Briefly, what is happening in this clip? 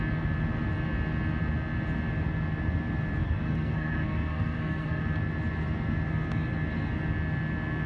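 Airbus A320's IAE V2500 turbofan engine heard from the cabin over the wing while climbing after takeoff: a steady, loud drone with a whining tone.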